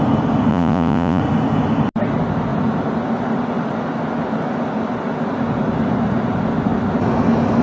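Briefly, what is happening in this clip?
Snowblower engine running steadily in heavy snow.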